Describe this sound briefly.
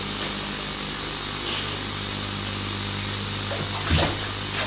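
Bath tap running into a bubble bath, a steady rush of water over a low hum, with small splashes and scrapes from a dog standing in the tub.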